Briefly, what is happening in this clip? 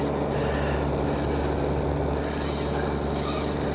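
A fishing boat's engine running steadily: a low, even drone with several held tones.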